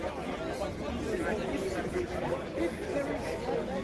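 People talking at close range, the words indistinct because of poor audio.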